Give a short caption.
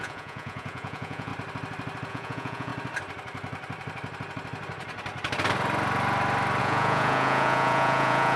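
Briggs & Stratton Intek 20 hp lawn tractor engine running.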